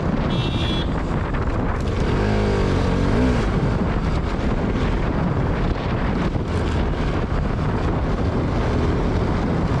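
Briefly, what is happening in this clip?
Motorcycle being ridden on the road: engine running under heavy wind noise on the microphone.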